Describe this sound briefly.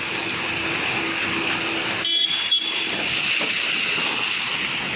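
Street traffic on a wet road: a steady hiss of tyres and engines.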